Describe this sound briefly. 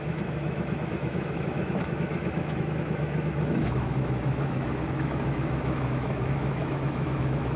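A boat motor running at a steady low drone, unchanging in pitch and level.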